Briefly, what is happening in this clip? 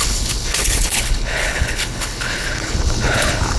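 Footsteps and handling noise from a hand-held phone camera while walking outdoors: scattered clicks and knocks throughout.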